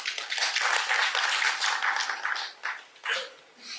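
Audience applauding: many hands clapping together, fading to a few last claps about three seconds in.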